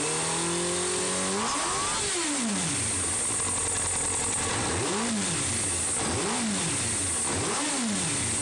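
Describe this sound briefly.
2001 Suzuki GSX-R750's inline-four engine running with the airbox off and the throttle-body intakes open, revved in a series of throttle blips.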